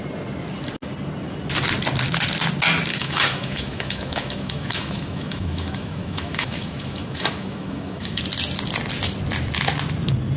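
Foil and plastic candy wrappers crinkling in the hands, with a foil sachet torn from a strip of mint sachets. The crackling comes in uneven clusters of sharp crinkles, starting after a quiet moment and thickening again near the end.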